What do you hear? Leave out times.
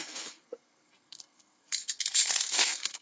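Trading card box and packs being handled: cardboard and wrapper crinkling in bursts, ending with a card pack wrapper tearing open.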